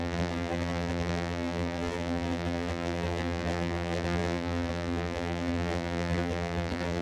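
A steady mechanical hum, like a fan or air-conditioning unit running, with one faint click near the end.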